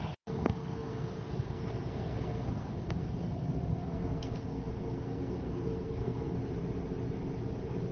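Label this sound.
railbus engine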